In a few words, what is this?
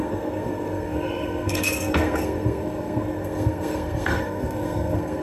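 spatula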